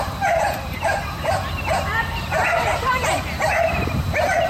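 A dog barking and yipping in a rapid, excited string, about three barks a second, faint.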